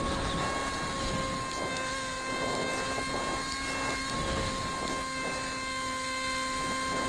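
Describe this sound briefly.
Electric motor and propeller of a Dynam Snow Bird RC plane, heard from a camera on board: a steady, high whine with wind rushing past the microphone.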